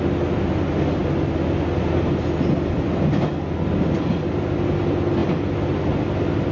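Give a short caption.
Diesel railcar heard from inside the passenger cabin while running at steady speed: a constant engine drone with wheel and rail noise and a few faint clicks.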